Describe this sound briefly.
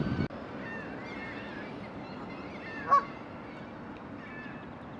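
Canada geese honking.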